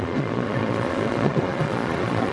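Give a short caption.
A JR West 117 series 100-subseries electric train running, heard from inside the car.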